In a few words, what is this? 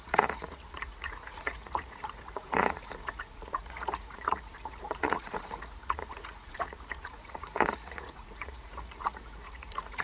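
kayak paddle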